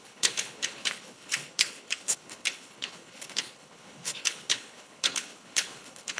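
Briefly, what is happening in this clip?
Chalk writing on a blackboard.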